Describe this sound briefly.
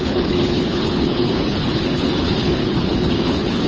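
Steady, unchanging roar of jet engines and rushing air heard inside the cockpit of a Blue Angels F/A-18 in flight, deepest in the low range with a faint steady hum.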